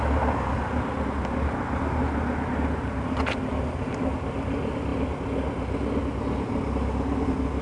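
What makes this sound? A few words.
car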